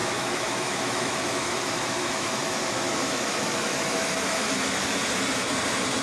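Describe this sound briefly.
Cooling fans of rack-mounted network switches, routers and servers running: a steady whir with a few faint steady tones in it.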